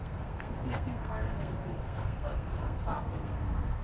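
Indistinct talking of people close by, too unclear to make out words, over a steady low rumble.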